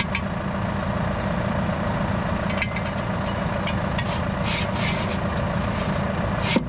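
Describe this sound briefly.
Tractor engine idling steadily.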